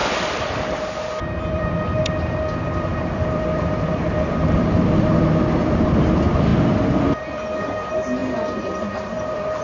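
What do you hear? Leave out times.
Electric commuter train noise: a rushing rumble that swells and fades in a few passes, over a steady high hum.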